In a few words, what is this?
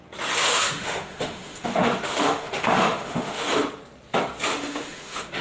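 trowel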